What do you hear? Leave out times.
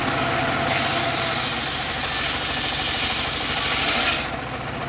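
Mobile circular saw bench ripping boards of weru wood. The power unit runs steadily throughout, while the blade's high cutting noise comes in with each pass through the board and drops back several times between passes.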